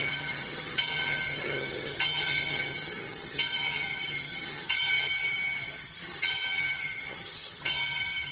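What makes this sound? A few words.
steam locomotive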